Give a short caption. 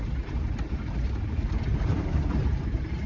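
Toyota Hilux pickup driving on a rough dirt track, heard from inside the cabin: a steady low rumble of engine and tyres, with a few small knocks and rattles from the bumps.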